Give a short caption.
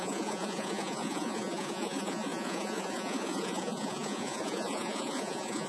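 Steady, dense noise of an automatic potato chips production line running: motors, drums and conveyors going together at a constant level, with a thin high whine.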